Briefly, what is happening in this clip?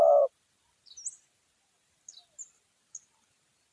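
Spotted dove cooing close by.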